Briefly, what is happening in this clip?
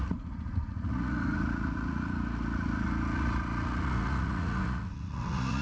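ATV engine running at a steady speed.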